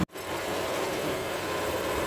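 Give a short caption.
Heavy diesel machinery close by: a steady engine hum from the excavator and dump truck, with scattered metal clanks and knocks.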